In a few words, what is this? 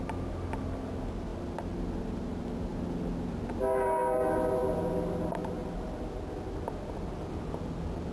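train horn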